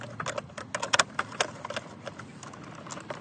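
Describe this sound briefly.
A screwdriver loosening the terminal screws on a mechanical pool timer while the wire ends are worked free: a run of small, irregular metal clicks and scrapes.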